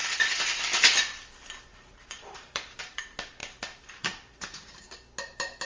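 Ice rattling hard inside a two-piece metal cocktail shaker as it is shaken, stopping about half a second in. Then scattered metallic clicks and clinks as the shaker is handled and the tins are worked apart.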